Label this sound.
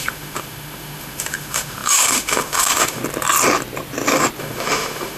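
chewing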